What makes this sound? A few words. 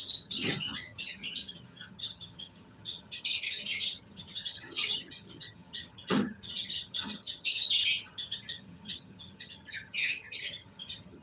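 lovebird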